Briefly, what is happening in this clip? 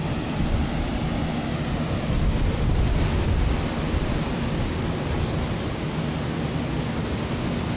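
Dozens of electric box, pedestal and table fans running together, a steady rush of air noise.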